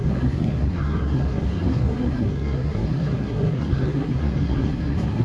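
Steady low running noise inside a DR1A diesel multiple unit under way: the diesel engine and the wheels on the rails, with no rail-joint clicks.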